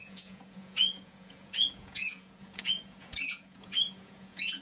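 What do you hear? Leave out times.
Caged songbirds chirping: a steady run of short, sharp high calls, some in quick clusters.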